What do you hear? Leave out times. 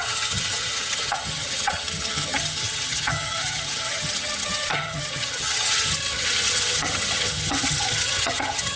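Diced potatoes and onion sizzling in ghee in a frying pan while a wooden spatula stirs them and presses the larger pieces, with irregular knocks of the spatula against the pan over a steady sizzle.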